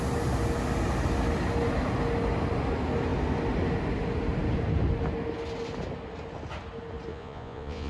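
Class 139 electric locomotive and its freight wagons rolling close past: a loud rumble of wheels on rail with a steady hum. After about six seconds it eases into quieter wagon rolling with scattered clicks and clatter.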